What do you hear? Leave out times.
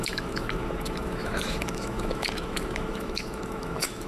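Close-up mouth sounds of eating spicy braised rabbit head: chewing and sucking the meat off the bone, with many small wet clicks and smacks.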